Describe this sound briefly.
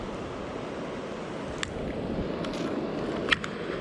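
Mountain river rushing steadily over stones, with scattered sharp clicks and splashes from a hooked fish.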